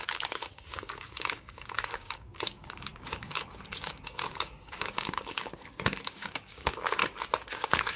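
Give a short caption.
Plastic Mounds candy bar wrapper crinkling and tearing as it is pulled open by hand: a brief handling bump.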